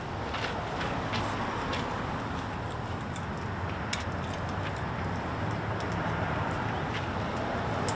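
Steady hum of road traffic, with scattered small clicks and rustles from tape and paper being handled against a glass door.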